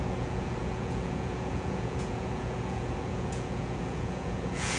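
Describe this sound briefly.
Interior of a Seibu 2000 series electric train pulling away under field-chopper control.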